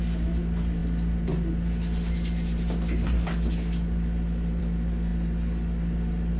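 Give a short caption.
Window-type air conditioner running with a steady low hum.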